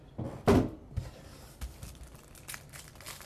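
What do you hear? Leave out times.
Trading card boxes and their packaging handled by hand on a table.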